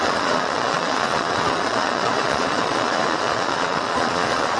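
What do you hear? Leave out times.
A small waterfall pouring down over smooth rock boulders: a loud, steady rush of water.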